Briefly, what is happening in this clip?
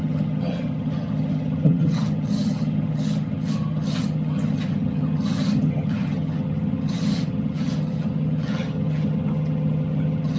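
Steady hum of a household electric flour mill (atta chakki) running. Soft irregular clicks and pats come from hands kneading dough in a steel bowl.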